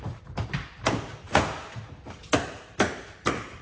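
Tesla Model Y's plastic frunk trim cover being pressed down by hand so its clips snap into place: about nine sharp knocks and snaps, unevenly spaced.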